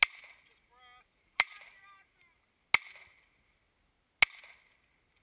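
Four handgun shots fired at a steady pace, about one every one and a half seconds, each followed by a short echo.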